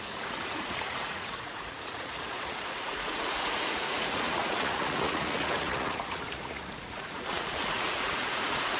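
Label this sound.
ocean waves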